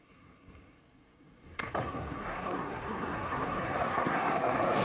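Skateboard wheels rolling on an asphalt street, a steady rumble that grows louder as the rider comes closer. It starts with a couple of clicks about two seconds in and ends with a sharp knock near the end.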